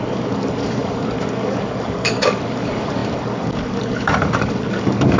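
Broth poured from a metal pitcher into small aluminium cups, a steady splashing trickle, with sharp metal clinks and knocks from about four seconds in.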